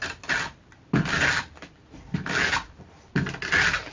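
Handheld tape runner drawn across paper in short scraping strokes, about five in all, roughly one a second.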